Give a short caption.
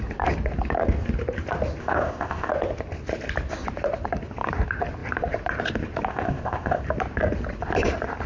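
Golden retriever chewing a spiky toothbrush chew toy filled with doggy toothpaste.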